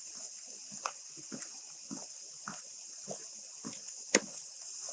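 Footsteps at a steady walking pace, about two a second, under the steady hiss of light rain. There are two sharper clicks about four and five seconds in.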